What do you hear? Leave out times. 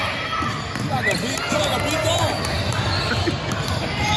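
A basketball bouncing on a gym floor during play, with repeated short knocks, under the shouts and voices of players and spectators, echoing in a large hall.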